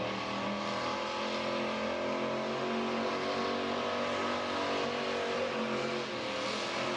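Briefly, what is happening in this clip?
Mini modified pulling tractor's fuel-injected engine running at high revs under load while pulling the sled, its pitch climbing slowly.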